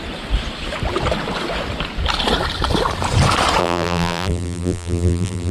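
Water splashing as a hooked trout thrashes at the surface, loudest for about two seconds near the middle, over low wind rumble on the microphone.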